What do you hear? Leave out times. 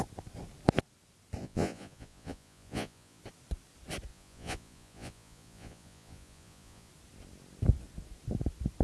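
Close handling noise on a phone's microphone: irregular bumps, clicks and rubbing as a kitten nuzzles the lens and mouths at a finger.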